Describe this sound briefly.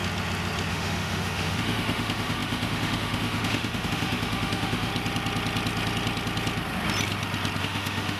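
Heavy diesel engine of a crane running as it lowers a precast concrete bridge section, its engine speed stepping up and down several times under the load.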